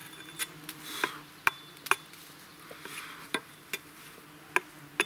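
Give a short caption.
Small hatchet knocking and scraping along a freshly cut birch pole, trimming it into a shovel handle: a string of sharp, irregular knocks.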